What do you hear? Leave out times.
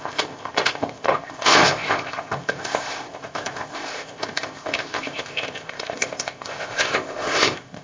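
Cardboard Funko Pop box being handled and opened: irregular clicks, taps and scrapes of cardboard and the plastic window.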